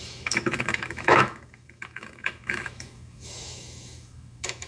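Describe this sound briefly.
Brass rifle cartridges clicking and clinking as they are handled and set into and taken from a plastic ammo box.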